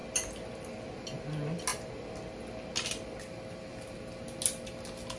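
Eating at a table: scattered light clicks and taps of utensils and seafood shells against plates, with a short low hum about one and a half seconds in.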